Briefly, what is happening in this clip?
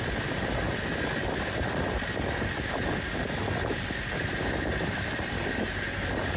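Long-tail boat engine running steadily, its dense rapid firing underneath a steady high whine.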